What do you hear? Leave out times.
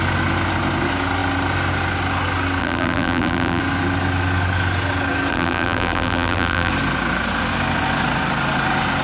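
Reversible plate compactor running steadily, its engine running and the plate vibrating as it compacts loose soil.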